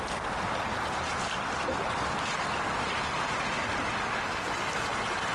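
A few soft splashes of a single-bladed canoe paddle stroking through flat water, over a steady wind-like hiss.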